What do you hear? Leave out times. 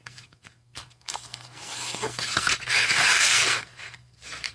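Trays of colored pencils being lifted out of their tin and set down: a few light clicks and knocks.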